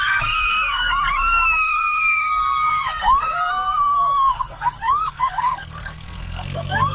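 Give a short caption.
Riders in an open 4x4 jeep screaming and whooping in long cries that rise, hold and fall, over the low rumble of the jeep's engine.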